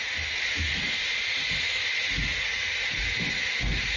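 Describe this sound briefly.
Sound-equipped N scale models of Union Pacific GTEL 4500 gas-turbine locomotives, standing with their turbines running: a steady, high turbine hiss from the models' small speakers.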